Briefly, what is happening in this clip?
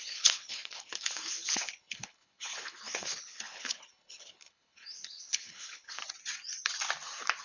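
Handling noise from a conch shell being turned in the hand close to the phone.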